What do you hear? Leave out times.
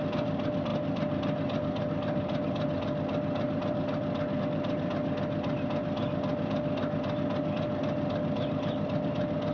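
Diesel-electric locomotive idling steadily: a low engine drone with a steady whine held on top.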